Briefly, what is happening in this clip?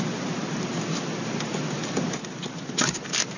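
Small nylon parts handled on a clear plastic sled.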